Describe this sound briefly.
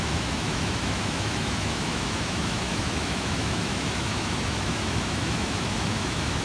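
Water cascading down the many tiers of a stepped concrete fountain pool, a steady, unbroken rush of falling and splashing water.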